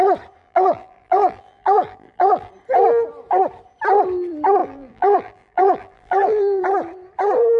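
Coonhounds barking steadily at a tree, about two loud chop barks a second, mixed with a few longer drawn-out bawls; calls overlap at different pitches, so more than one hound is barking. The fast barking at a tree lit by the hunters' flashlight is the sign that the hounds have treed a raccoon.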